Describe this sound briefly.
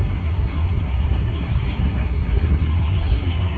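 Birds giving short, high calls several times over a steady low rumble.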